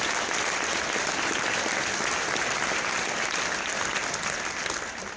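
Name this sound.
applause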